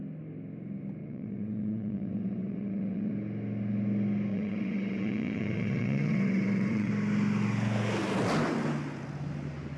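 Douglas DC-4's four radial piston engines at takeoff power, a steady drone growing louder as the airliner lifts off low and comes straight on. About eight and a half seconds in it passes overhead with a loud rush, then the drone drops in pitch and fades as it flies away.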